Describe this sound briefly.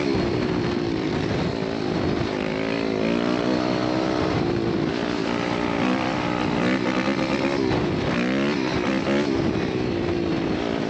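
A 190cc pit bike's single-cylinder four-stroke engine runs hard under the rider. Its pitch rises and drops again several times as the throttle is rolled on and off.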